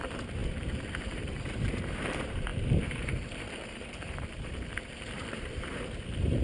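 Wind rushing over a helmet camera's microphone and the tyres of a Marin Quake 7.3 mountain bike rolling fast over a dirt trail, with scattered clicks and rattles from the bike. Two louder low thumps, about three seconds in and near the end, as the bike hits bumps.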